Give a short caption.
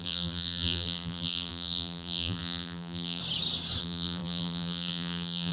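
Small birds chirping continuously in a dense chorus.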